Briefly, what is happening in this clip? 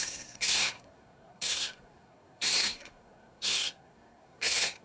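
Arduino-controlled Rubik's cube solving robot at work: its motors move the wooden arm and platform, turning and flipping the cube in a long series of short mechanical moves.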